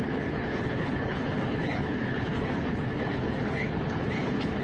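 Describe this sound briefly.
Steady running noise of a JR East E4 series Max Shinkansen at speed, heard inside the passenger cabin: a continuous rumble of wheels and air with a faint steady high whine over it.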